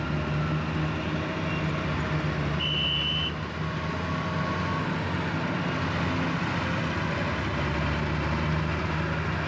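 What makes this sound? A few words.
tractor engine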